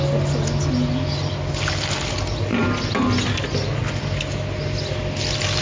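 Soup being scooped and poured with a plastic jug in a large aluminium cooking pot, with two sharp knocks about two and a half seconds in, half a second apart, over a steady low hum.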